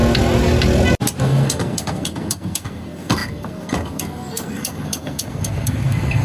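Steady street traffic hum for about a second, then a sudden cut to many light, sharp metal taps at an irregular pace of a few a second: a hammer tapping on the steel body and cap of a hydraulic jack.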